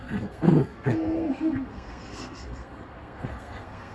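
Poodle growling in play while tugging at a sock: a few short growls in the first second, then a longer wavering whine-like growl, after which it goes quiet.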